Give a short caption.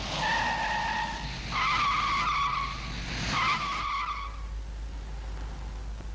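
A car driving fast.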